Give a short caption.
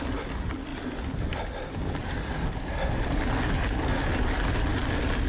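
Mountain bike riding down a dirt trail: tyres rolling over the ground and wind rushing on the microphone, growing louder as it goes, with a few sharp knocks and rattles.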